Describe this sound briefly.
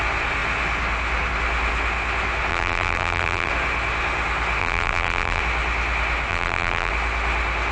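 A motor boat's engine running steadily while underway, a constant low rumble with a rush of water and wind over it.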